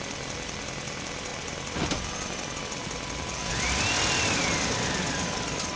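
Fiat 480 tractor's diesel engine running steadily while it drives a boom sprayer, with one sharp knock about one and a half seconds in. Past the middle it grows louder, and a high whine rises and then slowly falls.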